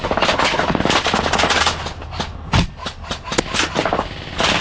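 Airsoft guns firing: rapid full-auto bursts of clicks, with two louder single shots about three and nearly three and a half seconds in.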